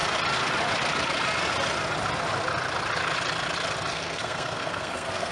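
Passenger train running on the rails away from the listener, a steady rushing rail-and-wheel noise with a few faint clicks, fading steadily as it recedes.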